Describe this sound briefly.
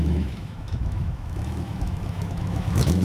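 V8 engine of a Frogeye Austin-Healey Sprite running as the car is driven slowly, its revs rising and falling, with a few sharp knocks along the way.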